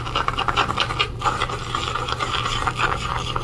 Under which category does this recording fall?
Sound effects > Human sounds and actions